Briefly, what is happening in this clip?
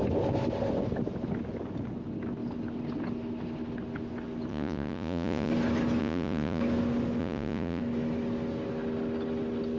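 Flats boat running at speed: the outboard engine makes a steady drone under rushing wind and water noise.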